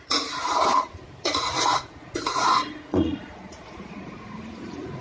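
A steel spoon stirring thick fermented rice batter in a stainless steel bowl, scraping against the metal in three strokes, with a sharp clink about three seconds in, then much quieter.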